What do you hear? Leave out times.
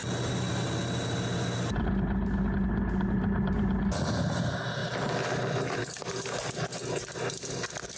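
A brushless alternator spinning on a drive test stand: a steady machine hum and whine that shifts abruptly in tone a few times.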